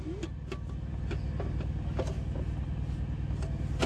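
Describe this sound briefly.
Truck engine idling, a steady low rumble, with scattered clicks and knocks of dishes and jars being handled on the counter.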